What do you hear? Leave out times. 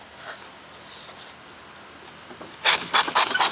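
Cardboard shipping box being cut open with a knife.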